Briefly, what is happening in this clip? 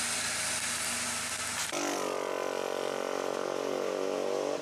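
Isuzu Giga twin-steer truck's diesel engine running under load on a steep climb.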